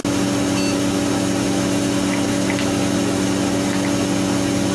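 Steady hum of a desktop computer running as it reboots, with a few faint clicks.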